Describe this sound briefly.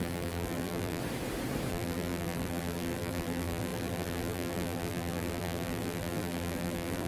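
Mountain stream swollen after rain, its water rushing steadily over rocks, loud and close.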